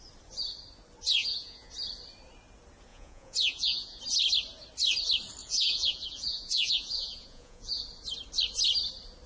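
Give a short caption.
House sparrow chirping: short, sharp chirps repeated rapidly in long runs, broken by brief pauses.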